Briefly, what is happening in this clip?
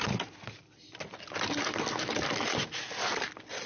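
Cardboard box and packaging being handled: rustling and scraping, with a few sharp knocks.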